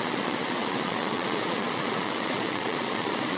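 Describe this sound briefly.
Hogenakkal Falls on the Kaveri river: a steady, loud rush of water pouring over the rock ledges, unbroken throughout.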